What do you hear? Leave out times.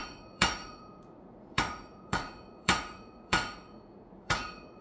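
Repeated sharp metal-on-metal strikes, each ringing briefly after the blow.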